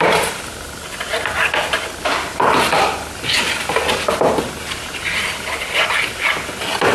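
Cardboard box and Titebond wood glue bottle being handled while glue is squeezed and spread along the box's inner sides: scattered knocks and scrapes, loudest about two and a half seconds in and again near the end, with quieter rubbing between.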